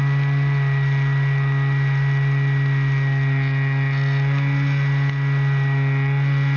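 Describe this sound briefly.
Motor and propeller of a radio-controlled glider, heard from a camera on the plane itself.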